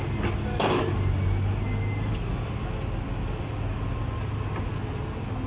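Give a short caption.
Diesel engine of a Liebherr 906 wheeled excavator running steadily as it works.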